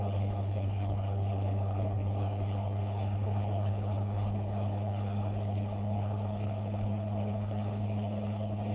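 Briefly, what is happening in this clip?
Engine running steadily at constant revs.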